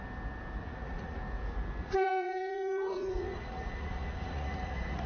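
Class 377 Electrostar electric train sounding one short blast of its horn about two seconds in, over the steady running noise of the train as it comes into the station.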